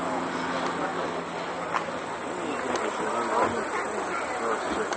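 Crickets chirping steadily in a continuous high-pitched trill, with faint crowd chatter underneath.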